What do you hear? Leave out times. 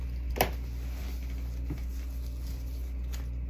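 Handling noises: rustling with a few sharp clicks and taps as a rigid cardboard gift box is opened and a folded bodysuit is lifted out and unfolded.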